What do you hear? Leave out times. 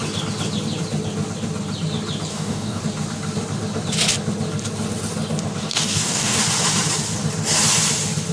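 A motor running steadily with a constant low hum and hiss.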